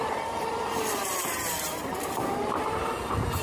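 A motor running steadily with a slowly wavering whine, with a few light knocks partway through.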